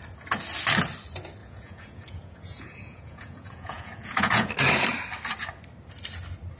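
Wire cutters snipping through the wires on a TV's circuit board: a few sharp clicks as the jaws cut, two of them louder, with rustling and scraping of wires being handled in between.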